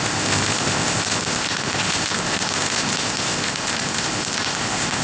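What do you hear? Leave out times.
Fire crackling.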